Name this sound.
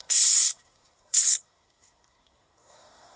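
reel ratchet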